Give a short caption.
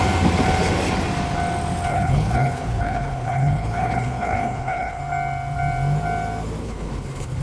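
A level-crossing alarm rings steadily while a Taiwan Railways DR3000 diesel multiple unit express passes.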